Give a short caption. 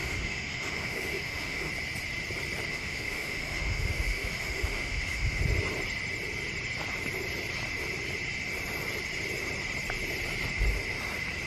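Steady chorus of night insects trilling without a break, with a few soft low thumps scattered through it.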